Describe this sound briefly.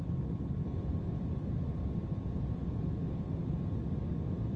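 Steady cabin noise of an Embraer E175 jet descending on approach: the roar of airflow and its GE CF34 turbofan engines, with a thin steady whine above it.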